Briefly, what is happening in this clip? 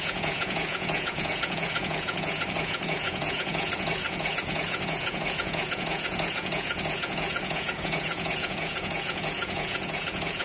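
Radial insertion machine running, its head cycling rapidly as it inserts LEDs from a taped feed into a circuit board: a fast, even mechanical clatter.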